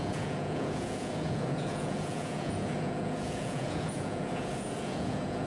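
Machinery running with a steady, loud hum and hiss that holds constant throughout.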